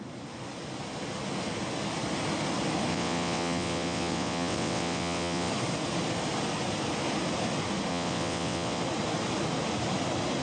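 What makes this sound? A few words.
waterfall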